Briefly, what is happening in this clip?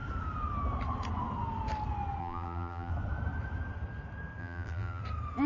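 Siren wailing: one tone rising, holding high.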